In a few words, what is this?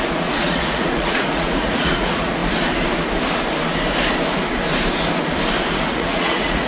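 sauna suit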